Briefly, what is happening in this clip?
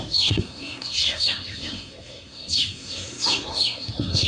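Small birds chirping busily in the trees, a steady run of short, high chirps, with a few soft knocks in between.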